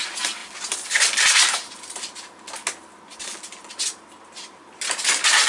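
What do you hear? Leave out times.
Two prairie dogs running in a wire-mesh drum exercise wheel: a rapid, dense clatter of claws on the mesh and the turning wheel, like typing.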